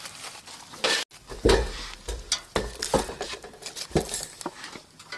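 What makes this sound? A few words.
metal tray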